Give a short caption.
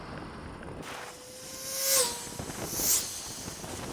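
Steady rushing noise.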